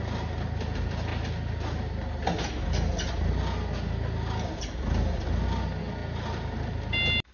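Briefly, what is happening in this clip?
HELI forklift working at a large plywood crate.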